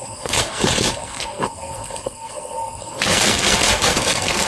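Clear plastic bag crinkling and rustling as cats push through and paw at it. There are short bursts about half a second and a second in, and the loudest rustle comes a little after three seconds in.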